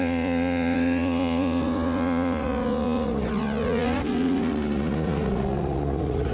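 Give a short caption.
Honda CBR600 F4i's inline-four engine held at steady high revs through wheelies, its pitch climbing as the throttle opens and dropping as it is eased off, several times over.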